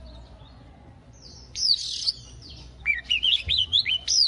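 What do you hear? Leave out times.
White-rumped shama singing in repeated bursts of varied phrases: sharp high notes and quick trills.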